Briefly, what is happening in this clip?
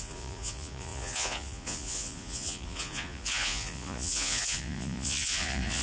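Pages of a Bible being leafed through by hand.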